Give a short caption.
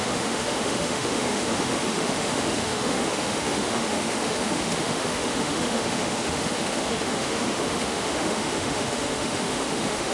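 Steady rain falling on open water and reeds: an even hiss that holds the same level throughout.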